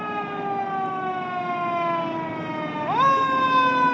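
Emergency vehicle siren wailing. Its pitch slides slowly down, then about three seconds in it sweeps quickly back up and starts falling again, getting louder.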